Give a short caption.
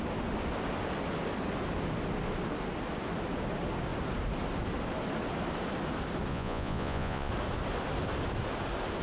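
Fast, muddy river rushing over rapids close by: a steady, loud wash of white water.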